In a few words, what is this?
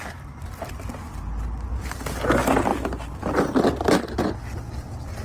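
plastic bag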